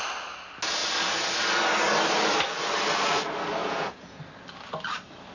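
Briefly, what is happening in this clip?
A few sharp knocks.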